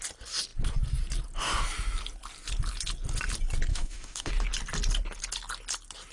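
A person biting and chewing glazed fried chicken close to the microphone, with crunching and many short wet clicks of the mouth.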